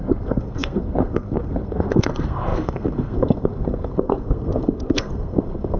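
Close-miked mouth sounds of someone chewing soft cream cake: irregular wet clicks and smacks, several a second. A metal spoon scrapes into the cake partway through.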